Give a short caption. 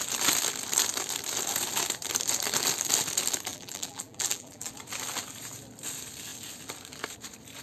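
Plastic packaging crinkling and rustling in hands as a plastic-wrapped parcel and its bagged items are unwrapped, in bursts with short pauses.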